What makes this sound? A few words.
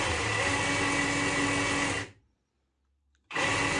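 reciprocating saw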